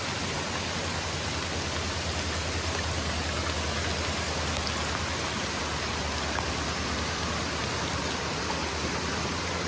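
Steady hiss of heavy rain falling through trees and onto leaf litter, blended with the rush of a flooded creek running as brown rapids. A few sharp ticks stand out, the clearest about six and a half seconds in.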